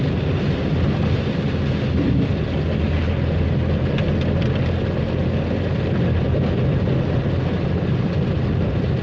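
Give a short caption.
Steady drone of a car's engine and tyres on a wet road heard from inside the cabin, with rain falling on the car.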